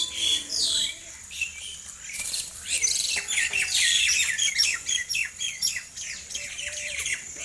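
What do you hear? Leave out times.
Many small birds chirping busily.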